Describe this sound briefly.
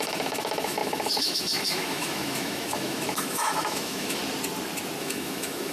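Scattered light clicks, taps and scrapes of small objects being handled.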